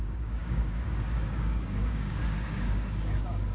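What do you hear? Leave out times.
Steady low engine drone and road rumble of a moving vehicle, heard from inside the passenger cabin.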